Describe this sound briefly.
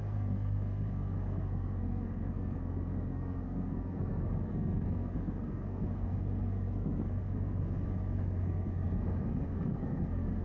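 Motorcycle engine running while riding, heard from a camera mounted on the bike itself.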